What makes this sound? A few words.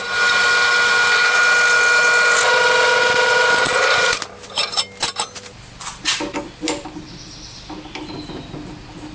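drill press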